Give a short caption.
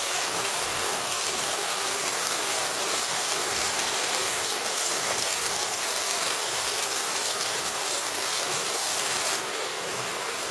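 Heavy rain pouring down in a steady, dense hiss.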